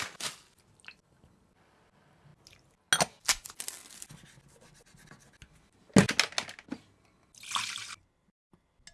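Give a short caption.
Kitchen handling sounds: sharp clicks and knocks of plastic lunchbox lids and containers being set down and closed.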